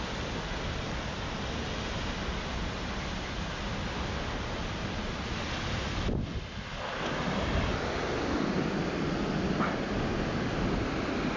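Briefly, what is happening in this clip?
Steady roar of Vernal Fall's water crashing down, close by, with wind and spray buffeting the microphone.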